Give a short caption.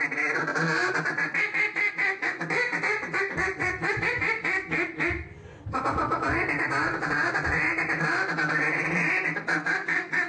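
Spalted maple barrel timber duck call blown in a close-in calling routine.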